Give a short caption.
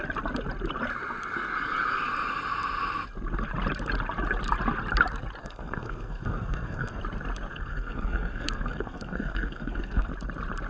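Scuba diver's breathing heard underwater through a camera housing.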